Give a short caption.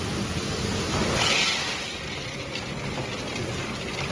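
Electric-heated jacketed cooking mixer running, its motor-driven paddle stirrer turning through hot toffee with a steady mechanical hum and hiss.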